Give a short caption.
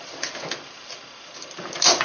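Plastic wire-harness connectors being plugged into a washer's control board, with irregular clicks, rattles and rustling of the wires as they are handled.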